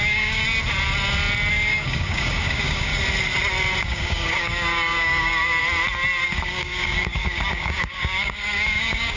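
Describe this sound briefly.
TM K9C 125 cc two-stroke shifter kart engine at racing speed, its pitch climbing and falling again and again as it revs up the straights and drops back for the corners, over a heavy rush of wind on the onboard microphone.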